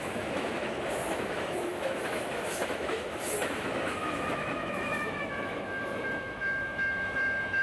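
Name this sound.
train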